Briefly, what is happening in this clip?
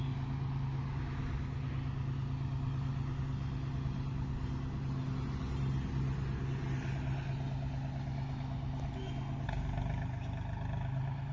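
John Deere 5036D tractor's three-cylinder diesel engine running steadily.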